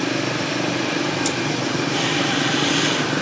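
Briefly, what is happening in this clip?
Low steady hum of a running motor engine over a hissing outdoor background.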